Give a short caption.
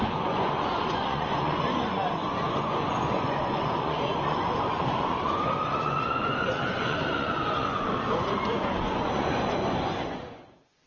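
Emergency vehicle siren in a slow wail, its pitch rising and falling several times over a haze of city street noise.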